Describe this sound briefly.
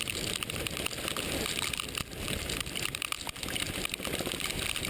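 Go-kart engine running on a wet track, mixed with steady wind and water noise on the onboard camera.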